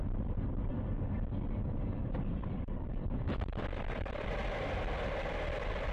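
Loud, rumbling road and engine noise of a moving car picked up by a dashcam microphone. A few sharp knocks come about three seconds in, after which the noise turns louder and hissier until it cuts off.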